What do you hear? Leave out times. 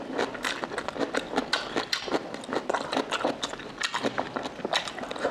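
Mouth sounds of a person eating momo dumplings in broth close to the microphone: wet chewing and lip smacks, a steady run of small clicks.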